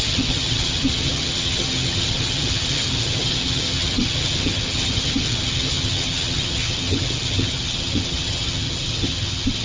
Contact microphone on a log in water near waterfall.
AKG c411, MixPreII